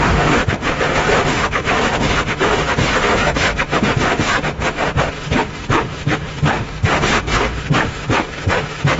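Hands rubbing semolina and flour together with melted clarified butter and oil in a wooden bowl, working the fat into the grains. It starts as a faint even rustle and turns, about three and a half seconds in, into quick scratchy strokes of roughly two or three a second.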